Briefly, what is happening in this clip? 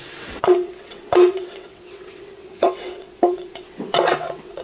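Scrambled eggs sizzling in a steel pot on a camp stove while being stirred and scraped with a wooden spoon.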